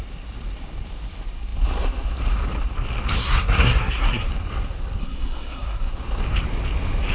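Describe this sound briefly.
Wind rushing over a GoPro camera's microphone during a ski descent.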